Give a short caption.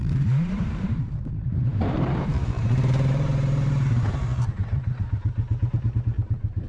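Polaris Sportsman ATV engine revving up and down repeatedly while plowing snow.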